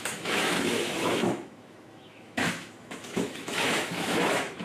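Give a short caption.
Corrugated cardboard box being cut down and handled with a dull knife: a series of short scraping, tearing bursts.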